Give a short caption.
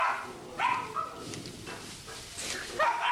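Two puppies yipping and barking over and over in short, irregular calls as they play-wrestle, with the shredded-paper bedding rustling under them.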